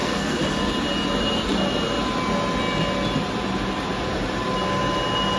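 Several robot vacuums running at once on carpet: a steady hum of their fans and brushes with a few thin steady tones. There is one small knock about one and a half seconds in.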